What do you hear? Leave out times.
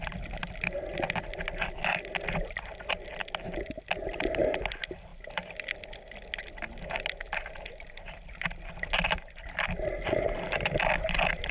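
Underwater sound picked up by a submerged camera: water sloshing and gurgling, with many sharp clicks and crackles scattered throughout.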